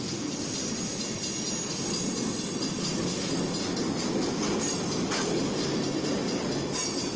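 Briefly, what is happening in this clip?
Freight cars of a long manifest train rolling steadily past close by: a continuous rumble of steel wheels on rail, with occasional sharp clicks as the wheels pass over rail joints.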